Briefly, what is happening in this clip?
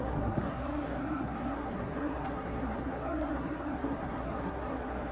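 Inboard engine of a Barnes Quintet motor cruiser running steadily under way, a constant drone with an even hum of tones.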